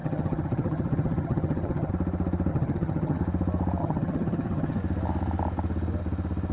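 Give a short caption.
Small motorcycle engine idling steadily, its pitch holding even throughout.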